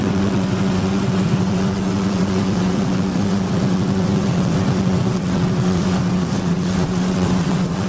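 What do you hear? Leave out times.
Tow boat's engine running steadily at skiing speed, heard from on board.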